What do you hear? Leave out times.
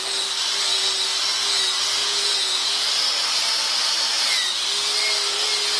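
Angle grinder fitted with a Norton Rapid Strip abrasive wheel, scouring rust off a cast iron lathe faceplate: a steady motor whine over a harsh grinding hiss, the pitch dipping as the wheel is pressed into the iron.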